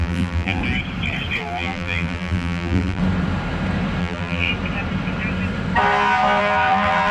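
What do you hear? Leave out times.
Emergency vehicle sirens wailing and winding up and down.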